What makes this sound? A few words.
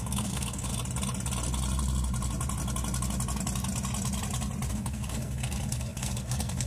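car engine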